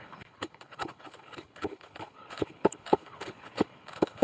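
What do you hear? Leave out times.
Chisel cutting and chipping a wooden knife handle, a quick run of sharp clicks and knocks as the blade bites into the wood.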